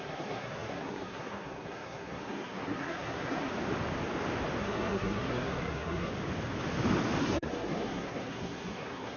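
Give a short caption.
Ocean surf breaking and washing up a sandy beach, with wind buffeting the microphone.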